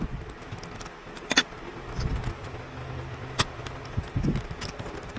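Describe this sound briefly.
Small plastic clicks and soft knocks from handling the Asus X756U laptop's battery and its cable connector.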